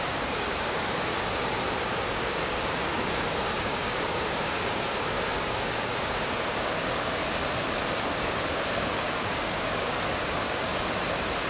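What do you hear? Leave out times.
White-water river rushing through a narrow rock gorge: a steady, even rush of water.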